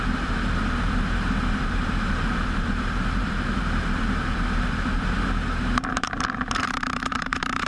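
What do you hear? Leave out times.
Storch HS ultralight's engine and propeller droning steadily in flight, mixed with wind rushing over the wing-mounted microphone.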